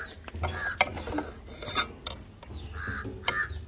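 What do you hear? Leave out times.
Steel scissors clicking, scraping and snipping as sea snail meat is cut out of its shell, with sharp taps against a steel tray.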